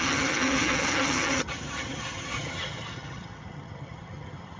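Electric mixer grinder (mixie) running at speed, blending ground paan leaves with milk into a shake. The motor cuts off abruptly a little under one and a half seconds in, leaving a fainter noise that fades away.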